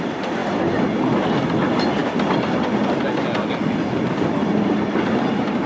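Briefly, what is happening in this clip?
Train running along jointed track, heard from on board: a steady rumble of wheels and running gear, with sharp irregular clicks as the wheels pass over rail joints.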